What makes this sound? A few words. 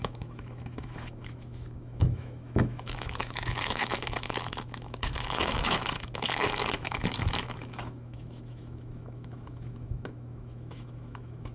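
card pack wrapper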